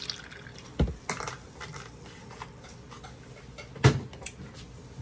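Eating sounds close to the microphone: a run of small clicks and taps, with two sharp knocks about three seconds apart.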